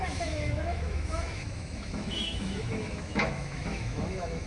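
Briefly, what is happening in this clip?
People talking in the background over a steady hiss.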